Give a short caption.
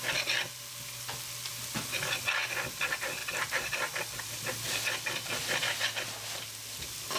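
Grated garlic frying in hot vegetable oil, sizzling steadily on medium-high heat. A metal spoon stirs it, scraping and knocking against the pot now and then.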